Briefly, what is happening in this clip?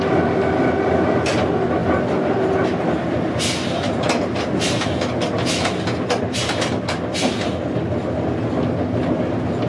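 Cab ride aboard a Class 05 diesel shunter under way.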